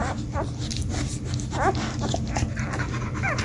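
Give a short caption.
Newborn Miniature American Shepherd puppies squeaking in short, high whimpers that rise and fall in pitch.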